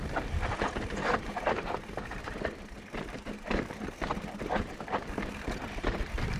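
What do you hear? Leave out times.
Mountain bike riding a trail: tyres rolling over dirt, with the bike rattling and clattering over bumps in quick irregular knocks. Low wind rumble on the helmet-mounted camera's microphone swells up several times.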